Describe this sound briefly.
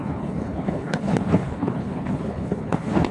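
Aerial firework shells bursting: several sharp bangs over a steady low rumble.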